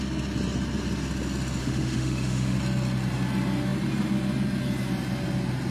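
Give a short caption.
Hitachi hydraulic excavator's diesel engine running steadily with a low, even hum.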